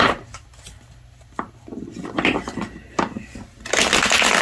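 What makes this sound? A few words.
playing cards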